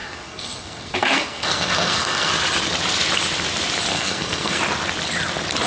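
A metal clank about a second in, then a wok of fish, tomato and green pea curry bubbling with a steady hiss, with light scrapes and ticks of a metal spatula stirring it.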